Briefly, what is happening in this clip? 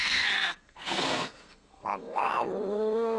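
White Scottish Fold cat growling and yowling in repeated bursts.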